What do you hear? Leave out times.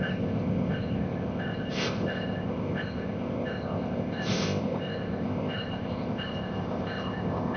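Diesel locomotives of a freight train led by a GE ES44DC and a C40-8 approaching slowly, a steady engine drone that grows gradually louder.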